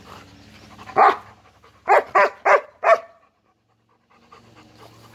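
German shepherd barking five times: one bark about a second in, then four quick barks in a row, with panting before and after.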